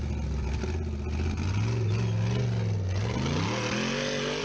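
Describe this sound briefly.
Rock buggy's engine running and revving hard as it crawls up a rock ledge.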